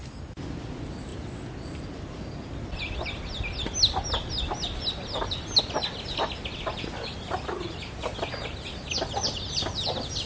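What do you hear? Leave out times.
Chickens clucking and chirping.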